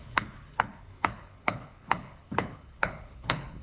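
A hand tool striking wood in a steady rhythm, about two blows a second, nine in all.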